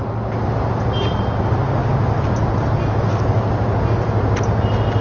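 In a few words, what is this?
traffic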